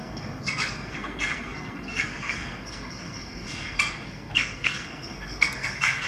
This is the daily ritual of Jackdaws gathering before going to sleep.
22 March 2015, ~19:00